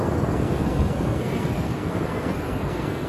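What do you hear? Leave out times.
Ocean surf breaking and washing up a sandy beach.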